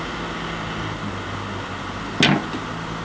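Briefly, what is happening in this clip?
Small blow torch hissing steadily as it heats the PL259 coax connector for soldering.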